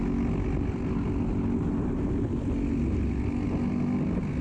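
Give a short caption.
Briggs & Stratton LO206 four-stroke single-cylinder kart engines running flat out.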